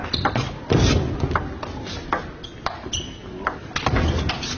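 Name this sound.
table tennis ball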